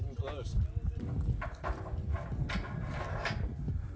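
Wind buffeting the microphone in a low, uneven rumble, with faint voices of people talking nearby.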